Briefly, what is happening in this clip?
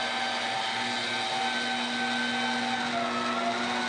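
Magnetic drill running, its motor whining steadily as an annular cutter bores through steel; the pitch sags briefly now and then as the cutter bites.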